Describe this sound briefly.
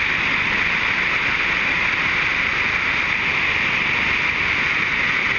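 Steady rush of airflow and wind over the camera on a de Havilland Tiger Moth biplane descending on its landing approach, with the engine sound blended into it and no change in level.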